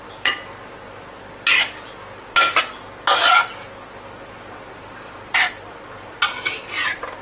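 A metal spatula scraping and clinking against a ceramic plate while arranging stir-fried food on it, in about half a dozen short, separate strokes.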